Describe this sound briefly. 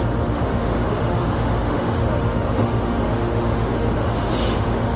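Road noise inside a moving car on a snowy highway: a steady rush of tyres and wind over a low engine hum that shifts in pitch a few times.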